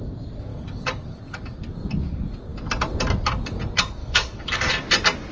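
Scattered metal clicks and clinks from a steel awning arm being fitted and worked on its bearing pivot post, with a short scraping rattle near the end.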